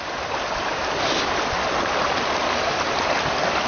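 Creek water rushing steadily over rocks in a shallow salmon stream.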